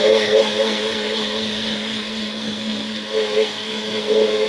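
Presto personal bullet-style blender running steadily, its jar held pressed down on the motor base while it blends a green vegetable smoothie.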